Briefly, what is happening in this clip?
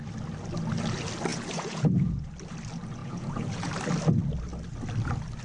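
Fast river water rushing and splashing past a canoe running a rapid, with wind on the microphone and scattered knocks.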